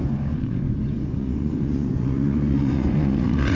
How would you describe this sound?
Soundscapes > Other
Supermoto Polish Championship - May 2025 - vol.5 - Racing Circuit "Slomczyn"
Recorded on TASCAM - DR-05X; Field recording on the Slomczyn racetrack near Warsaw, PL; Supermoto Championship;
bikes, engine, motocross, motorbikes, race, tor